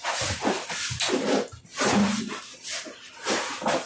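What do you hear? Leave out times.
Black stove pipe sections being handled and fitted onto a wood stove's flue collar: irregular faint scraping and light metal knocks as the pipe is slid and seated.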